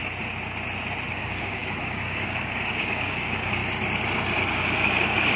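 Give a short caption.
Tractor-mounted reaper running as it cuts through tall standing crop: a steady engine with the rushing of the cutter and stalks.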